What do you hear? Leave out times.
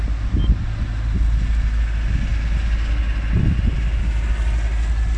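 Fire engine running with a steady low rumble, with a few dull knocks.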